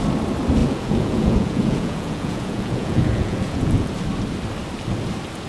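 Heavy rain with low, rolling thunder: a dense steady downpour over a rumble that swells and fades.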